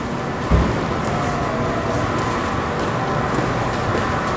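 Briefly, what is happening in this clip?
Steady rumble of vehicle noise.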